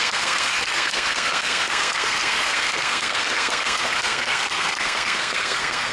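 Audience applauding: many people clapping together in a dense, steady patter of claps.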